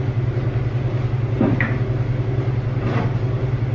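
Light metal knocks and a brief ringing clink as a springer front end and chopper frame parts are handled, over a steady low rhythmic drone.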